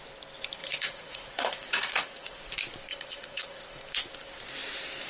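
A run of sharp, irregular clicks and taps, about a dozen over three seconds, the loudest about four seconds in: small hard objects being handled.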